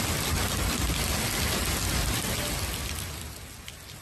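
Heavy rain pouring onto a wet city street, a dense steady hiss with a low rumble under it for the first couple of seconds, gradually fading toward the end.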